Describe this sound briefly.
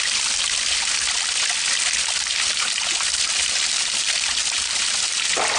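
Water trickling and splashing steadily into a small pond.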